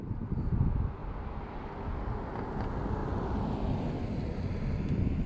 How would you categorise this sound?
Sound effects > Vehicles